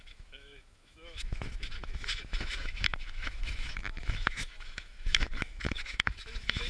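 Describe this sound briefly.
Wind buffeting the microphone of a handheld camera: a low rumble with crackling gusts.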